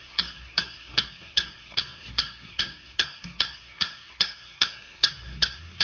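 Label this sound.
toy dog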